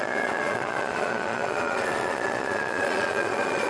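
A New Taipei Circular Line metro train heard from inside the car: a steady running rumble with a motor whine that slowly falls in pitch as the train slows toward a station.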